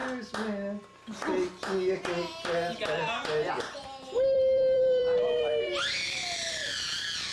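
Young children's voices: quick chattering for the first few seconds, then a long, steady, held vocal note, then a loud high shriek that falls in pitch toward the end.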